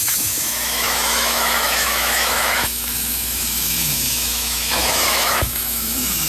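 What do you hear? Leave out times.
A carpet-cleaning extractor's handheld upholstery tool spraying cleaning solution and sucking it back out of sofa fabric: a loud suction hiss that swells and drops with each pass. A few sharp clicks are heard along the way.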